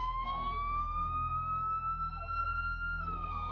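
Emergency vehicle sirens approaching: one siren wails in a slow rise and turns down in pitch near the end, while a second siren warbles faster underneath. A steady low rumble runs beneath them.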